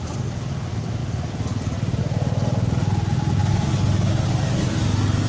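A motor vehicle's engine running, a low steady rumble that grows louder through the middle and eases off near the end.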